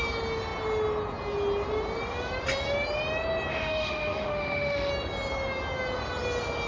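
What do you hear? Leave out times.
A mini Whelen siren wailing.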